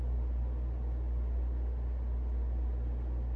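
Steady low hum of room or machine noise, unchanging throughout, with no distinct knocks or clicks.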